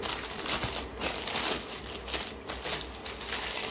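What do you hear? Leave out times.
Paper tissue rustling and crinkling in the hands as greasy fingers are wiped, in irregular bursts.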